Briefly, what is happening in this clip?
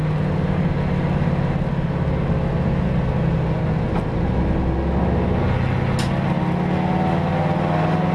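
HSV Clubsport V8 engine heard from inside the race car's cabin, its note climbing slowly and dropping back several times as it moves through the gears, over steady road and wind noise.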